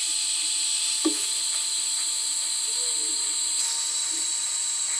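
Hot air rework gun blowing a steady hiss over a circuit board to melt the solder on a suspect capacitor for removal, with one faint click about a second in.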